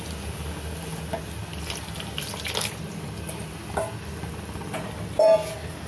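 Watery coconut paste poured from a small bowl into a metal cooking pot, with a few light knocks of the bowl and spatula against the pot. About five seconds in comes one sharp metal clank with a short ring. A steady low hum runs underneath.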